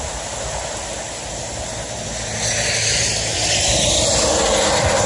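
Heavy rain pouring steadily in a thunderstorm. About halfway through, a louder rushing hiss swells up and then drops away near the end.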